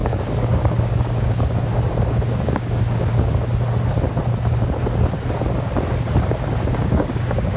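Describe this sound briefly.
50-horsepower outboard motor running steadily at speed while towing a waterskier, with wind buffeting the microphone and water rushing past the hull.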